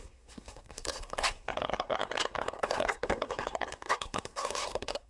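Fingers scratching and tapping quickly on a Blue Yeti microphone's mesh grille, a dense crackly scratching that starts about half a second in.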